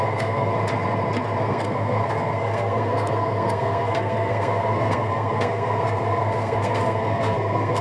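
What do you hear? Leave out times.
Fishing boat's engine running steadily under way, a constant drone with a strong low hum, with water rushing along the hull.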